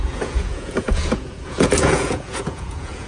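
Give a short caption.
Cardboard toy box being handled and turned over: irregular rustling and scraping of the box, with a few sharp taps or clicks.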